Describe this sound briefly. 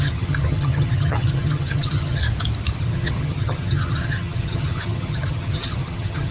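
Shiba Inu puppy biting and chewing watermelon from a hand: faint, irregular crunchy clicks of its mouth on the juicy flesh, over a low steady rumble.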